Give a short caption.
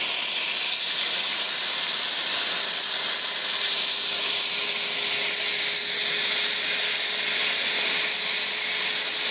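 Airbus H145 helicopter's twin turboshaft engines running on the ground: a steady, loud, high-pitched hiss with faint whining tones underneath.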